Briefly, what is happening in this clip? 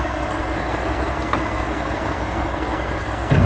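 Mack LEU garbage truck's diesel engine running and revving as it works between stops, with air brakes hissing and a few sharp knocks and bangs from carts and the lifting gear.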